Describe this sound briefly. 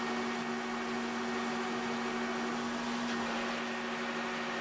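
Milling machine's electric motor humming steadily with a strong low tone.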